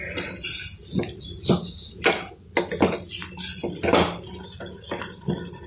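Wooden spatula stirring a thick, wet curry of dried vegetables, chickpeas and dal in a stainless steel pot: irregular knocks and scrapes of the spatula against the pot with wet squelching, the loudest knock about four seconds in.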